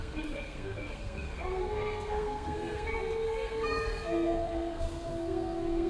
yokohama, landmark tower, sound installation
A kind of sound installation, appearing temporary and maybe clock based in the open space between two huge shopping malls.
Here recorded at noon of a windy and hot summer day. Parallel with the installation sound the automatic voice welcome and elevator warning.
international city scapes - topographic field recordings and social ambiences